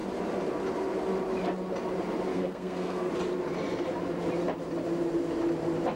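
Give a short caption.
Electric tram running along street track: a steady traction-motor hum that drifts slowly in pitch, with scattered clicks from the wheels on the rails.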